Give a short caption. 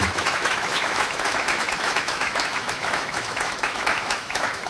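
Audience applauding after a talk.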